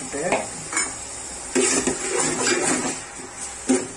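A spoon stirring chopped onions and oil in an aluminium pot, scraping and clinking against the metal, with a couple of sharp knocks against the pot near the end.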